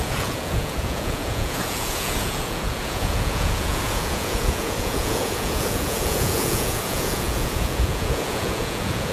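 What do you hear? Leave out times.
Ocean surf breaking over black lava rock.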